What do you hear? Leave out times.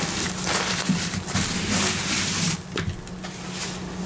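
Scattered clicks, taps and rustling of hands handling food and packaging at a table.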